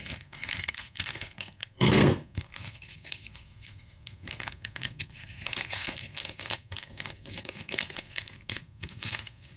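Clear plastic trading-card pack being cut open with scissors and handled: rapid crinkles and small clicks throughout, with one louder burst lasting under half a second about two seconds in.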